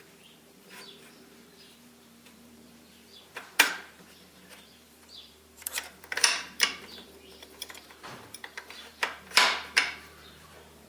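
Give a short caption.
Steel tools and gearbox parts clinking and scraping together inside the open cast-iron gearbox case of a U-445 tractor.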